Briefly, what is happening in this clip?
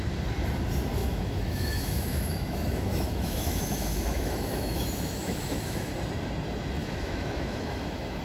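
Norfolk Southern freight train rolling past: a steady rumble of covered hoppers and tank cars on the rails.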